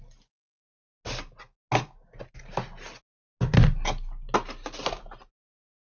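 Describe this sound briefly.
Cardboard trading-card boxes being handled and opened: a string of separate taps, scrapes and knocks.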